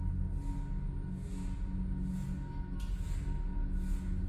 völklingen, völklinger hütte, gebläsehalle
gebläsehalle des weltkulturerbes, hier mit klängen einer permanenten installation von stephan mathieu
soundmap d: social ambiences/ listen to the people - in & outdoor nearfield recordings